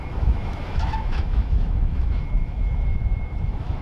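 Low, steady rumble of idling boat and vehicle engines, mixed with wind on the microphone.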